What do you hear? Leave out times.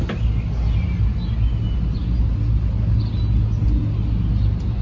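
Outdoor background.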